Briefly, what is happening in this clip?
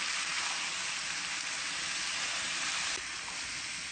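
Raw pumpkin pieces sizzling in oil in an aluminium kadai as they are sautéed with spices, stirred with a metal spatula.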